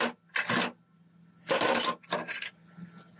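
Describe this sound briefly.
Rusty scrap metal pieces in a steel bin clinking and clanking as they are rummaged through by hand, a string of sharp, irregular metal-on-metal knocks.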